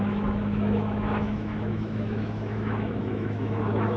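Hawker Hurricane's Rolls-Royce Merlin V12 engine and propeller in flight: a steady, even drone.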